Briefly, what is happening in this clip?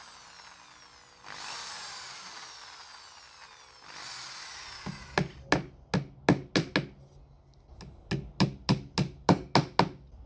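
Quick strings of sharp taps from a small hammer striking oak.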